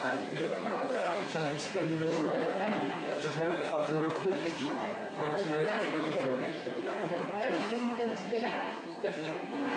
Binnenstad, Eindhoven, Nederland - Eindhoven Wokrestaurant Easy Wok & Go Vestdijk
Vestdijk Eindhoven, wokrestaurant Easy Wok & G, people talk, eat and sizzling wok sounds